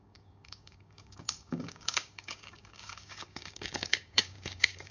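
Clear plastic blister pack being cut with a hobby knife and pulled apart by hand: stiff plastic crackling and crinkling in irregular sharp snaps, louder and denser in the second half.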